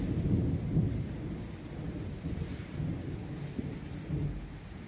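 Heavy rain falling on a paved courtyard, with a low rolling rumble of thunder that is loudest at first and fades away over the next few seconds.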